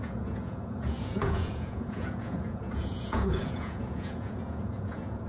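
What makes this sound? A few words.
thud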